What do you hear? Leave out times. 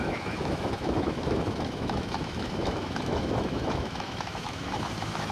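Horses' hooves clip-clopping on the road as horse-drawn landau carriages pass.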